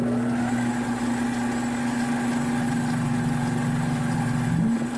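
A 7x12 mini lathe running, spinning up to speed in the first second and then holding a steady hum, while a ball nose end mill in the tailstock is fed into the spinning plastic spacer. Its note changes briefly near the end.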